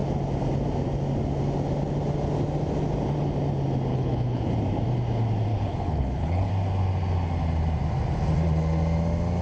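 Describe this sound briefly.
Motorcycle engine running at a steady cruise under a heavy rush of wind noise.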